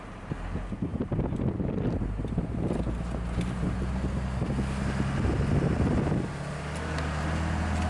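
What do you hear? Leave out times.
Car engine and road noise heard from inside the cabin while driving: a steady low hum.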